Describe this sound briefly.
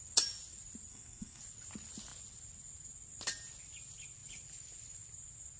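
Steady high-pitched insect drone.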